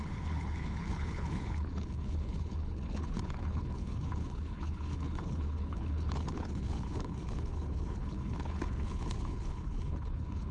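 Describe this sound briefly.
Wind buffeting the microphone of a camera on a moving mountain bike, a heavy steady rumble, mixed with tyre noise on pavement and gravel and frequent small clicks and rattles from bumps in the path.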